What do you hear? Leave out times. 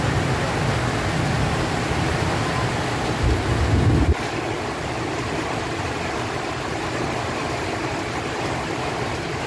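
Broth boiling in a wok over a wood fire: a steady hiss.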